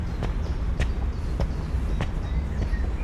Vallée de la Pétrusse, Luxemburg - climbing up the stairs
climbing up the steep stairs to the upper Luxembourg, from the bottom of Vallée de la Pétrusse. An aircraft is flying over, creating heavy drones in the narrow valley.
(Olympus LS5, Primo EM172)
Luxemburg City, Luxembourg, 5 July 2014